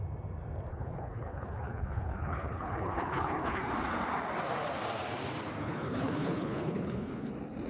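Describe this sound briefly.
A formation of four U.S. Navy Blue Angels F/A-18 Super Hornets, each with twin jet engines, passing low overhead.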